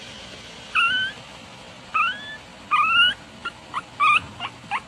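A 20-day-old Shih Tzu puppy whining: three drawn-out rising whines, then a quicker run of short high squeaks near the end.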